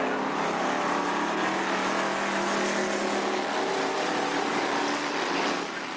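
Engines of several sedan race cars running hard together around a dirt speedway oval, a steady mixed engine drone that dips slightly near the end.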